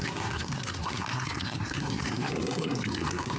gently running creek from remains of old sulfur mines
Alameda County, California, United States of America